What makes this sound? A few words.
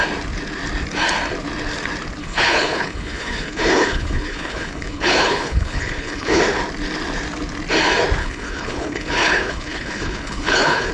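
breathing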